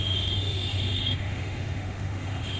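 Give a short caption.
Steady low rumble of a passenger train moving away along with road traffic, slowly fading.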